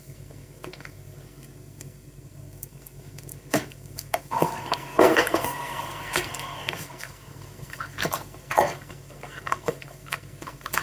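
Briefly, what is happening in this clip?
Hands squeezing and kneading a wet, foamy slime-like mix of paint, glue and bath products in a glass bowl.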